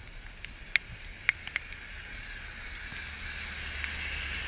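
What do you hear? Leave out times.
Traffic on a wet road.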